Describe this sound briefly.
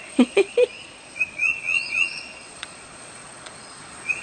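Songbirds singing in woodland.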